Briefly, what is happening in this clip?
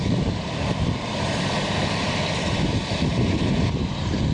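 Claas Jaguar 980 self-propelled forage harvester working through standing corn, its engine and chopping gear a loud, steady drone, with a Fendt tractor pulling a silage dumper alongside.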